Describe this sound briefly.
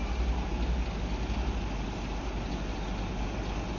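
Heavy truck diesel engine running steadily at low revs, with a deep constant rumble.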